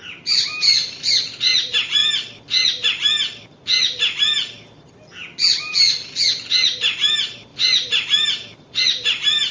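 Great kiskadee (bem-te-vi) calling: loud, harsh, arching notes repeated in quick groups, with a short pause about five seconds in.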